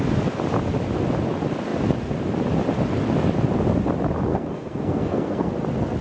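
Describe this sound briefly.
Wind buffeting the microphone over the steady wash of small waves breaking on a sandy beach.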